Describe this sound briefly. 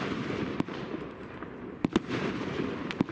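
Category F3 fireworks battery (Tropic Exploder 4) firing.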